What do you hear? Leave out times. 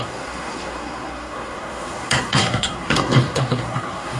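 Chrome metal trim pieces of a Moen Posi-Temp shower valve clicking, knocking and scraping as they are fitted by hand.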